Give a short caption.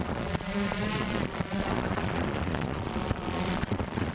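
DJI Flame Wheel F550 hexacopter's six brushless motors and propellers humming steadily, heard close up from its onboard camera, over a rush of wind noise.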